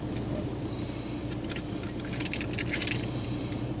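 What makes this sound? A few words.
keys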